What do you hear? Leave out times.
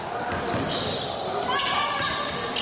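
Basketball game sounds in an echoing gymnasium: a basketball bouncing on the hardwood court amid overlapping shouts and chatter from players, coaches and spectators.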